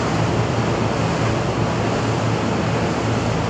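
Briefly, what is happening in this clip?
Steady outdoor background noise, an even hiss with a faint low hum underneath and no distinct events.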